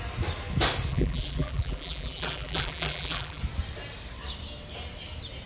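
Outdoor ambience: an uneven low rumble of wind on the microphone, with a few sharp clicks about one and three seconds in and faint bird chirps.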